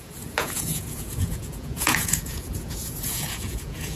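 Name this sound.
wrapper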